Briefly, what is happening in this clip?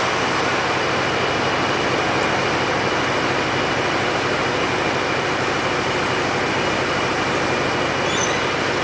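Mobile crane's diesel engine running steadily under load during a heavy lift, with a steady high whine.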